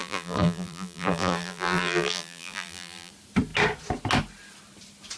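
A file rasping against the edge of a pine board in a few short, separate strokes, followed a little later by a few loud knocks of wood.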